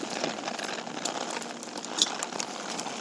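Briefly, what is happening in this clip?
Aluminium foil crinkling and rustling as hands handle open foil packets on a grill, with scattered small crackles and clicks.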